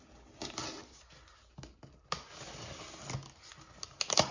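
Folding knife blade slitting the packing tape on a cardboard box, with irregular scrapes, taps and short tearing strokes of tape and cardboard.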